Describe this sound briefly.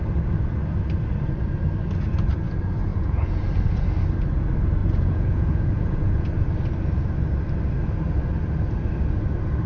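DAF heavy recovery truck's diesel engine running steadily under way, heard from inside the cab as it tows a loaded lorry.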